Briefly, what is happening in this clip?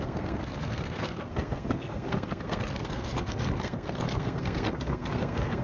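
Motorcycle being ridden at speed: heavy wind buffeting on the microphone over the steady running of the engine.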